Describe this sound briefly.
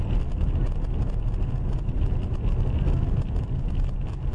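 Steady, loud road and engine noise inside a moving car's cabin, heaviest in the low rumble.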